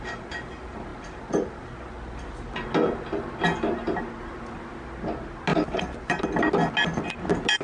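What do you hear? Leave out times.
A metal wrench clinking and clicking against the centre bolt of an IKEA DOCKSTA pedestal table as the bolt is tightened.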